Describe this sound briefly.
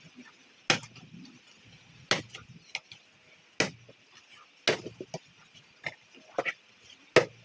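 A hand blade chopping firewood, splitting pieces into kindling.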